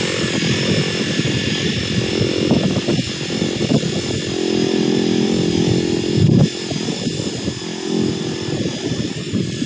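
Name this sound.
tiller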